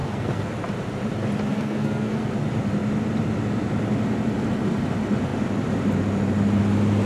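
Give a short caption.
Inside a moving vehicle on an unpaved road: steady engine hum and tyre-and-road rumble.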